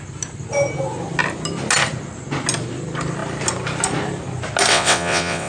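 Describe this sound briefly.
Ceramic bowls, glasses, beer cans and cutlery knocking and clinking on a wooden table in many irregular sharp clicks as a meal is set out, with low voices in between.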